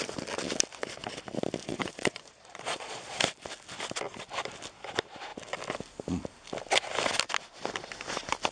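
A person walking, with footsteps and cloth rustling and rubbing against the carried camera's microphone. This gives irregular sharp clicks and scuffs.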